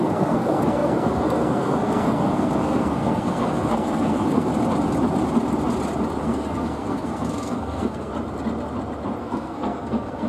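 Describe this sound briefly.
A train's passenger coaches rolling past, wheels clicking over the rail joints.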